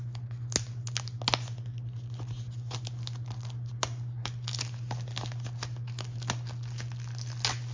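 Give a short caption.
Plastic shrink-wrap crinkling and tearing as it is peeled off a Blu-ray box set.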